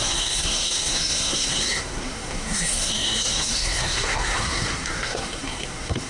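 Spinning reel being wound in, a soft whirring that breaks off about one and a half seconds in and starts again shortly after, over water lapping at the boat's hull.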